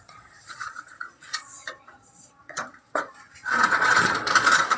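A homemade toy tractor and trailer with metal parts clicking and clattering as they are handled and lined up for hitching, with a louder, longer rattle near the end.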